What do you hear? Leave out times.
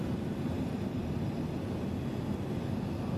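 Airliner cabin noise in flight: the jet engines and rushing air make a steady, deep, even noise inside the passenger cabin.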